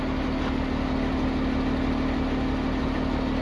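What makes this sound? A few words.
truck engine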